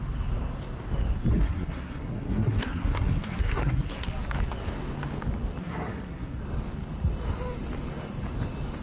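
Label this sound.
footsteps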